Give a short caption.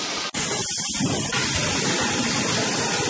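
Steady rushing, hiss-like din of solar water heater tank production machinery running on a factory floor.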